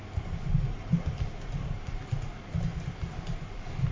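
Computer keyboard typing: a run of irregular keystrokes.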